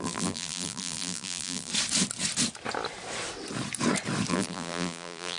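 Stone roller scraping back and forth over a flat grinding stone (sil-batta), crushing whole garam masala spices in a rapid run of gritty strokes.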